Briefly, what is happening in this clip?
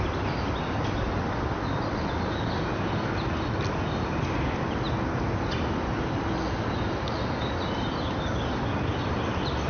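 Small songbirds giving short, high chips and thin calls scattered throughout, over a steady outdoor background noise.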